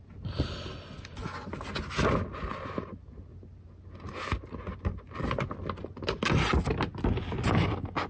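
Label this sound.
paper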